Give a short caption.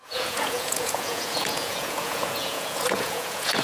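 Sharp clinks and taps of a knife and cutlery on ceramic plates as a layered crepe cake is cut and served, over a steady insect buzz.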